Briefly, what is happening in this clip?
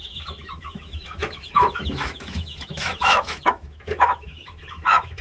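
Game chickens clucking.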